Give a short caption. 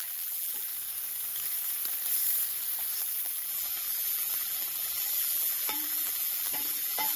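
Slices of marbled wagyu beef sizzling steadily in a steel frying pan over a portable gas stove.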